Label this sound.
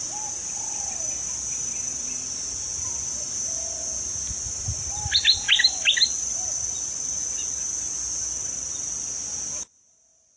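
bulbul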